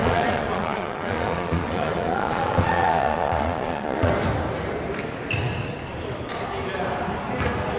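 Basketball bouncing on a hardwood gym floor, with short high squeaks and players' voices echoing in a large hall.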